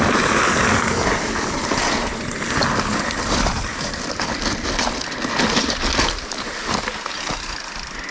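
Mountain bike descending a loose gravel trail through steep berms: rough tyre noise on gravel with scattered clicks and rattles from the bike, and wind rumbling on the microphone. It eases off over the last couple of seconds.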